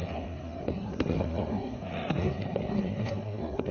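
Aerial fireworks bursting: about seven sharp bangs at irregular intervals, the loudest a little past halfway through.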